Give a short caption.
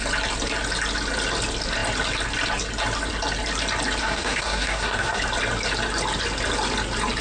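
Water pouring steadily from a plastic bucket into a front-loading washing machine's detergent drawer and running down into the drum.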